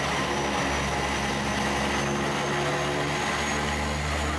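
Light propeller aircraft's engine running steadily as the plane taxis, heard from inside the cabin; it grows a little louder and deeper about four seconds in.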